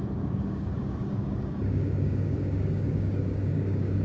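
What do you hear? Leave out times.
Steady drone of a turboprop airliner's engines and propellers heard inside the cabin.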